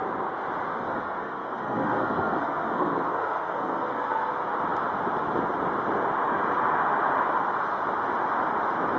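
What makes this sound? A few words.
jet engine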